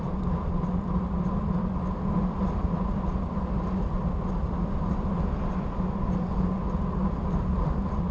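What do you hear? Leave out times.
Steady rush of wind and tyre-on-tarmac noise from a road bicycle travelling at about 30 mph, heard through an action camera's microphone, with a thin steady whine running under it.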